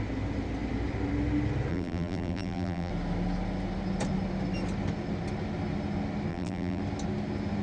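Case IH Maxxum 125 tractor's diesel engine running steadily under load, heard from inside the cab, while pulling a Unia Kos 3.0 ST stubble cultivator through the field. The engine's note shifts about one and a half seconds in and then holds steady, with a few faint ticks from the cab.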